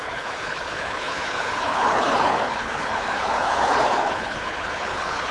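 Motor traffic on a busy road heard from a moving bicycle. Cars pass in two swells of tyre and engine noise, about two and three and a half seconds in, over a steady rumble of road and wind noise.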